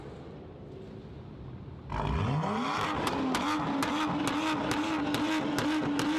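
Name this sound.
car engine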